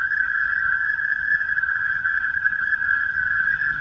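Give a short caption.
A steady, high-pitched mechanical whine from an ATV stuck in a mud hole.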